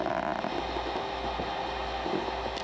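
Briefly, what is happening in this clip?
A package being handled and opened.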